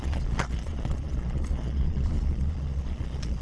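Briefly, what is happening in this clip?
Mountain bike descending a loose dirt trail, heard from a camera riding on the bike: steady wind rumble on the microphone with many short knocks and rattles as it runs over rough ground.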